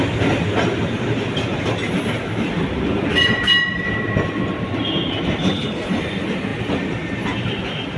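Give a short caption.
Kolkata tram car running on its rails, heard from inside: a continuous rumble and rattle of the wheels and the old wooden car body.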